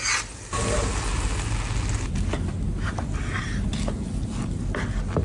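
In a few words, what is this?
sizzling pan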